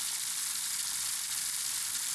Sound effects > Objects / House appliances
Running Water
Water, Running, Liquid